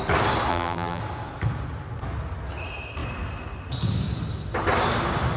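A basketball bouncing on a hardwood gym floor, with short high sneaker squeaks. There are two louder bursts of noise, one just after the start as a dunk goes down and another near the end.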